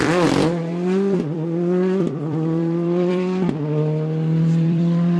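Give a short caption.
Rally car engines at full throttle, the note climbing and dropping through a run of quick upshifts as each car accelerates past.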